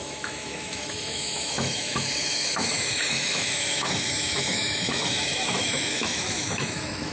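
Construction site noise: a steady hiss that swells about half a second in and eases near the end, with scattered sharp clicks and knocks of metal and timber.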